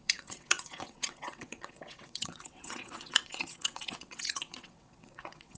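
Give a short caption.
Close-miked chewing of a mouthful of spicy chicken feet.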